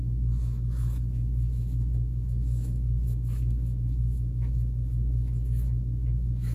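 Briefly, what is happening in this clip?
A steady low hum.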